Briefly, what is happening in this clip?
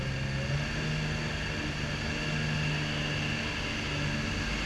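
Unimog 404 fire truck's petrol straight-six engine idling.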